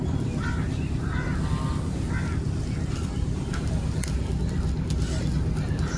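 Birds calling now and then over a steady low rumble that sets in abruptly at the start.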